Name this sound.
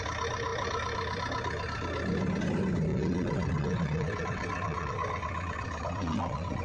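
backhoe loader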